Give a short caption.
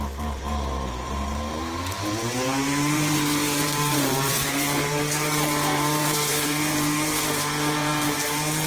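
Poulan Pro PR25 25cc two-stroke string trimmer idling.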